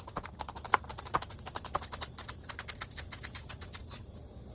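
Chef's knife rapidly chopping green onions on a plastic cutting board: a quick run of sharp taps, several a second, easing off near the end.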